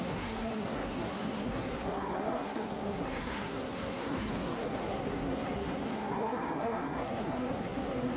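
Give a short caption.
Fertilizer production line machinery running.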